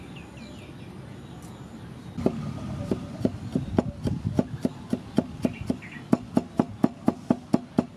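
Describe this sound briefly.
Cleaver chopping garlic on a thick round wooden chopping block.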